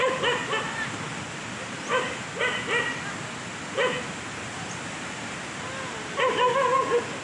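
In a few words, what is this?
dog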